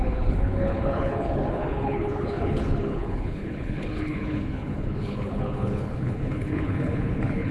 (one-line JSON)
{"title": "Marienplatz, Munich, Germany - soundwalk", "date": "2014-05-11 12:14:00", "description": "walking in the plaza", "latitude": "48.14", "longitude": "11.58", "altitude": "524", "timezone": "Europe/Berlin"}